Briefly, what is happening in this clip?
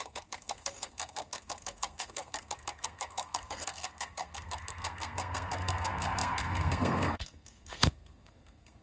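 Fast, even mechanical ticking from the clockwork timing mechanism of Hasler Bern chronometric railway speed recorders running.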